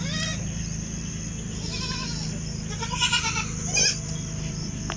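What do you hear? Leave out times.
Goats bleating.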